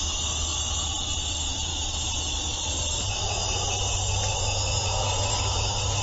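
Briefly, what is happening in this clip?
Dense, steady night chorus of crickets and other insects, a high-pitched trilling over a low steady hum.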